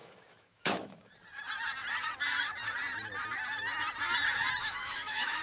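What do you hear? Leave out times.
A large flock of wild geese honking continuously overhead, many birds calling at once. Sharp bangs cut through the calling.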